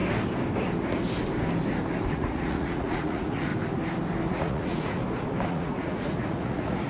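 Handheld whiteboard eraser wiping a whiteboard: a faint hiss of quick, repeated rubbing strokes.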